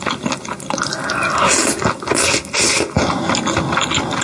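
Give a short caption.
A person chewing and biting food close to the microphone, with many irregular sharp clicks and crunches.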